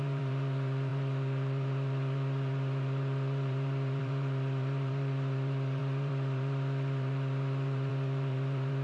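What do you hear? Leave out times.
Battery-electric stand-on lawn mower running steadily while mowing: an even electric hum with a hiss over it.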